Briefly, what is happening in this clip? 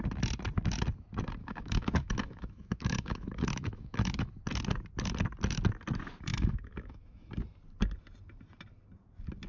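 Socket ratchet clicking in runs as M10 nylock nuts are tightened onto eyelet bolts through galvanised steel angle brackets. Between the runs the steel parts clink and scrape as they are handled.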